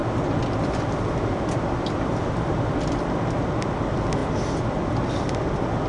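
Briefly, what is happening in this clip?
Steady, even rumble and hum of an electric commuter train standing still with its equipment running, heard from inside the carriage, with a few faint ticks.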